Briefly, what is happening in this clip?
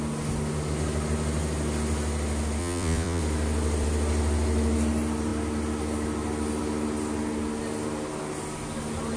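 Steady hum of electric workshop machinery running: a low drone with a few steady higher tones.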